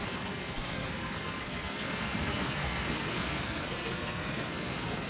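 Steady rushing noise of jet aircraft engines with a faint high whine, swelling slightly a couple of seconds in.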